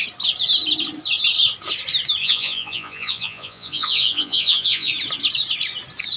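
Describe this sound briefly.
A flock of chicks peeping without pause in rapid high chirps, with a hen's low cluck now and then and a few brief knocks.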